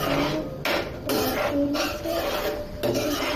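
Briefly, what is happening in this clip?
Metal spoon scraping and stirring chicken pieces in sauce in a steel frying pan, in repeated rasping strokes.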